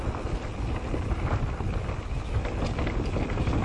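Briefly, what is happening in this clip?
Wind buffeting an action camera's microphone over the rumble of a mountain bike's tyres on a dirt forest trail, with scattered clicks and rattles from the bike.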